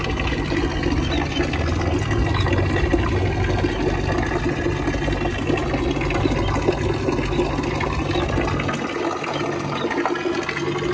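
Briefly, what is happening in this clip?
Water from a small fountain spout running and splashing steadily into a shallow pool.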